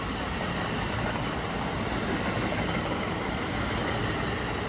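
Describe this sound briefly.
NJ Transit MultiLevel double-decker coaches rolling past with steady wheel-on-rail noise and a few faint clicks.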